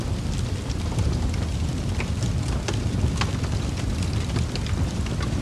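Fireplace fire burning: a steady low roar of flames with scattered sharp crackles and pops, a few each second.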